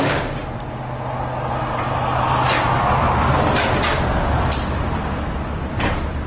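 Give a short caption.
Metal clicks and knocks as a clevis pin is worked into the garage door opener's track bracket.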